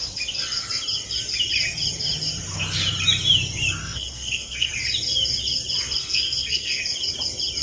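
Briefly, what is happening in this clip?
Outdoor nature ambience.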